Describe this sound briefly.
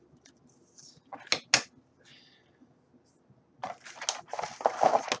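Plastic toy parts and packaging being handled on a tabletop.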